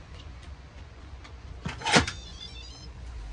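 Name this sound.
pasta pouring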